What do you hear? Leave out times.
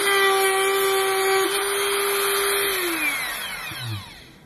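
Dremel rotary tool with a small cutting wheel running at a steady high speed, cutting into the plastic of a model kit's engine bell.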